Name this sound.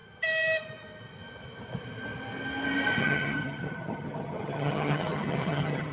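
train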